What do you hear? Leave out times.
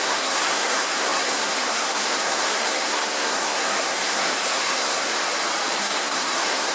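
Shallow mountain stream rushing over rocks in white-water riffles: a steady, even rush of water.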